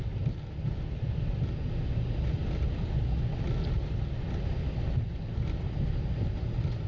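Airbus A320 on its landing roll, heard from inside the cockpit: a loud, steady low rumble of the wheels on the runway and the rushing airflow, with the engines out of reverse thrust.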